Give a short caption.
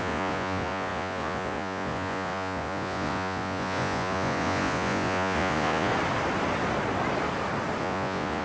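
Rough storm sea: a steady rush of breaking waves and surging white water against rocks and a pier, swelling and easing slowly, with wind on the microphone.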